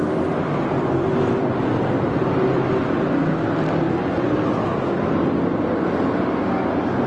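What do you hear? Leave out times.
A pack of Thunder Car stock cars racing around a short oval, many engines running together in a loud, steady blend.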